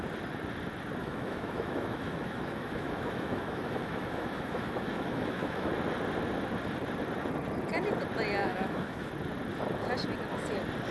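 Steady wind rushing over the camera microphone of a paraglider in flight, with brief faint voice sounds in the last few seconds.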